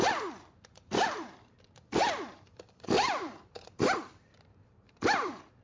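Pneumatic impact wrench run in six short bursts about a second apart, each ending in a falling whine as the air motor spins down. It is running out the bell housing bolts on a TH400 automatic transmission.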